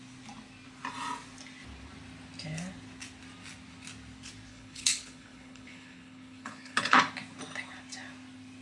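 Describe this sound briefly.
Kitchen scissors snipping green chillies and spring onion stalks over a bamboo cutting board, with scattered clicks and knocks of the blades and produce on the board. A steady low hum runs underneath.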